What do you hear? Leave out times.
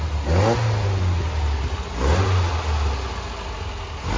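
A 1966 VW Type 3 Fastback's rebuilt 1776 cc single-port air-cooled flat-four, breathing through a new performance header, J-tubes and muffler, is being blipped by hand at the throttle linkage.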